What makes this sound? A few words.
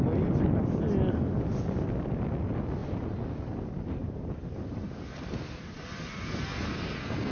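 snowmobile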